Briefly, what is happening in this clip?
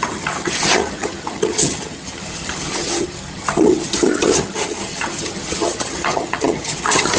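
Paperback books being handled and gathered up: irregular soft knocks and rustling pages and covers as they are shuffled in the hands and picked up off a carpeted floor.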